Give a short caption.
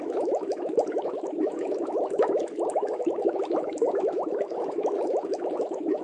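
Aquarium water bubbling steadily: a dense, even stream of air bubbles, low in pitch.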